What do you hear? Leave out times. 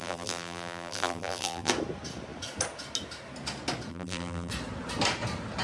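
Metal wrenches clinking and knocking on an excavator's hydraulic control valve block, with small steel valve parts rattling as they are set into a plastic tray. The strikes are irregular.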